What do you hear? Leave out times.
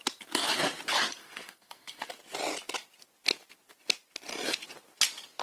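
Utility knife slicing through the packing tape and cardboard seam of a shipping box, in short, irregular scratchy strokes with clicks.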